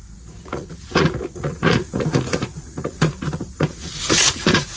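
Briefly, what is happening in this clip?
Light knocks, taps and scrapes as a new transmission pan with built-in filter is lifted and fitted up against the underside of an 8-speed ZF automatic transmission.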